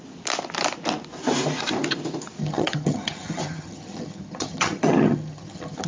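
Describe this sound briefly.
Plastic bag of mung bean glass noodles crinkling irregularly as it is handled and turned over.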